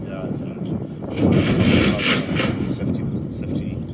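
Wind buffeting a phone's microphone in gusts, loudest for about a second and a half in the middle.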